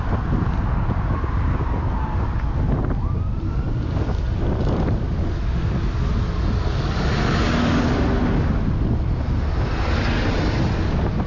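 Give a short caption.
Emergency-vehicle siren.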